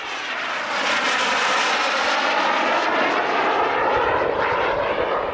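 Turbine engine of a large radio-controlled model jet flying past. The rushing hiss swells about a second in and stays loud, sweeping as the model passes, then eases off near the end.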